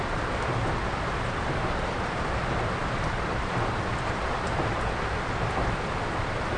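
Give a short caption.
Steady rain falling on a dense forest, an even, unbroken hiss with no pauses or distinct events.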